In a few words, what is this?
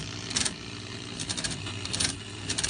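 radio receiver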